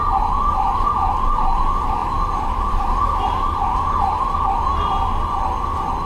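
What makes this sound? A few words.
siren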